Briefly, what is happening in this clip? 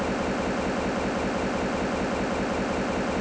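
Loud, steady static-like noise that never changes, covering the whole sound track in place of the interview's speech: a corrupted or failed audio track.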